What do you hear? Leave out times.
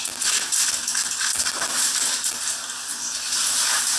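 Foil and plastic food packaging crinkling and rustling as it is handled and opened.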